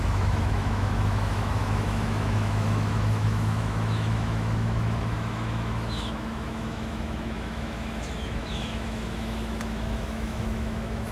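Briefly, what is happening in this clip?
An engine running steadily with a low hum amid outdoor traffic noise.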